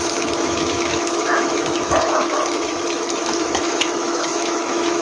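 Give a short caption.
Egg frying in hot oil in a nonstick pan: a steady sizzle with scattered small pops and crackles, over a steady low hum.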